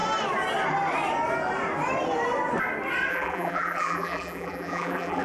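Several children talking and calling out over one another, high voices mixed with some adult speech, as in a busy public hall.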